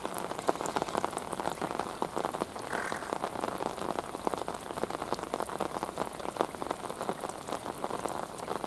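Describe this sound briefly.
Steady rain falling, a dense patter of drops.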